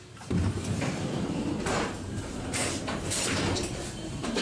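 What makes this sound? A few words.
electric train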